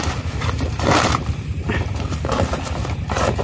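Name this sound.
rustling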